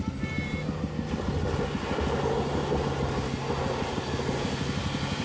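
Toyota HiAce van's engine running hard at a steady pitch under heavy load as it climbs a loose, rocky slope, with its tyres spinning and scrabbling on the gravel.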